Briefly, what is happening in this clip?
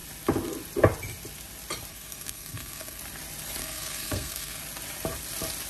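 Eggs sizzling in a nonstick frying pan as a wooden spatula stirs and scrapes them, with scattered clicks and knocks of the spatula against the pan.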